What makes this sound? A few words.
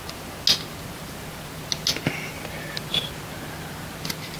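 padlock parts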